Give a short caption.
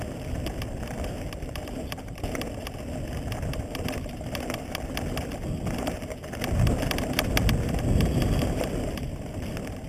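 Mountain bike riding fast down a gravel and dirt trail: a continuous rush of wind on the action camera's microphone with tyre noise and the bike's clattering and rattling over rough ground.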